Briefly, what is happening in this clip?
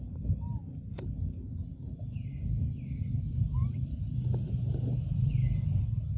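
Outdoor forest ambience.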